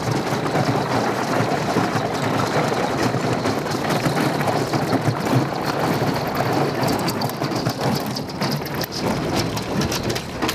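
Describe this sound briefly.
Thin sheet ice on a canal breaking against a steel narrowboat's bow: a continuous dense crackle of many small clicks as the ice cracks and broken shards skitter across the frozen surface.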